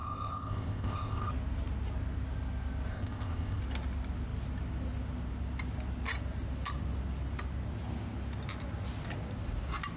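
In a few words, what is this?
laser trivet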